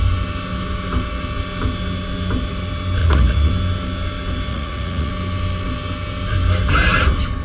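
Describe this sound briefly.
CNC machining centre milling a miniature engine block.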